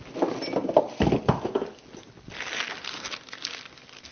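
Rummaging through stored workshop items: irregular clattering and a couple of sharp knocks in the first two seconds, then a stretch of rustling and scraping as things are shifted about.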